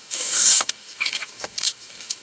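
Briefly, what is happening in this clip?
Cordless drill/driver driving screws through a wooden board in short bursts, with high squeaks and chirps as the screws bite into the wood.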